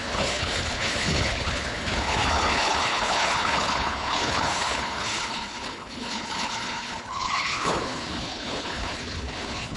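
A large galvanized steel sheet scraping and rattling as it is bent and dragged over other metal sheets, with a sharp metallic clank about seven and a half seconds in.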